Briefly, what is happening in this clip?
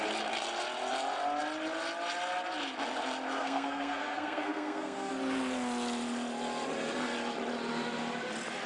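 Ferrari 512 BB LM racing engine, a 4.9-litre flat-12, at race pace. Its pitch climbs through the gears and drops on lifts and downshifts as the car passes.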